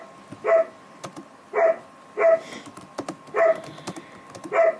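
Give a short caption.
A dog barking.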